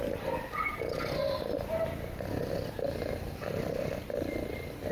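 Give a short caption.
Domestic cat purring in a steady pulsing rhythm while being stroked, a sign of contentment.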